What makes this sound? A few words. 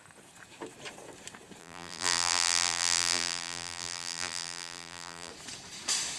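dog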